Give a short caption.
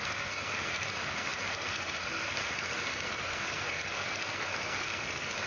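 Engine-powered rice thresher running steadily.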